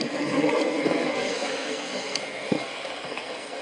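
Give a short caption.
Scuba diver breathing through a regulator underwater.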